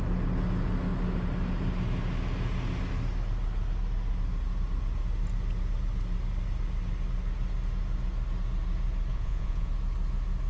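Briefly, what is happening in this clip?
Box truck engine running at low speed while the truck reverses, heard from inside the cab: a steady low drone.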